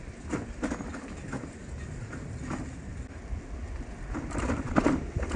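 Wind buffeting the microphone as a steady low rumble, with irregular crackles and knocks over it; the sound cuts out abruptly near the end.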